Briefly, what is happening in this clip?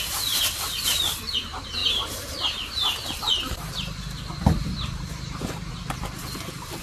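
Chickens clucking and chirping in a long run of short, quick falling calls, over the crackle of dry straw being handled.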